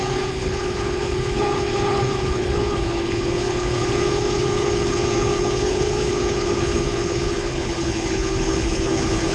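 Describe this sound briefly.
A 7-inch FPV quadcopter's motors and propellers humming steadily in flight, as picked up by its onboard camera, the pitch sagging slightly now and then, with wind rumble on the microphone.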